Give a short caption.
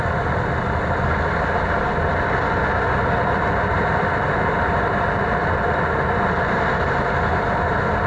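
Polaris Sportsman 570 ATV's single-cylinder engine running steadily while riding along a dirt trail. It holds a constant low drone with no big revs or pauses.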